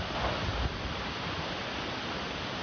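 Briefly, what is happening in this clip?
Steady rushing of Coban Sriti, a tall plunging waterfall, with a low fluctuating rumble of wind on the microphone underneath.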